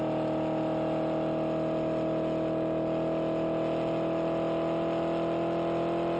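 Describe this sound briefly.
2008 Audi RS4's 4.2-litre V8 through a Milltek exhaust, heard from inside the cabin while accelerating on track. The engine pitch climbs repeatedly.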